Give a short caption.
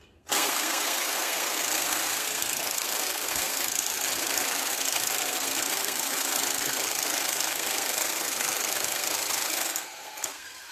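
Hand-held power wrench running on bolts of a 5.9 Magnum V8 engine.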